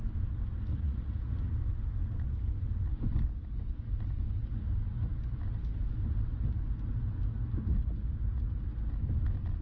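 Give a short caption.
Steady low road rumble and tyre noise heard inside a car's cabin driving on a wet highway, with a few faint ticks here and there.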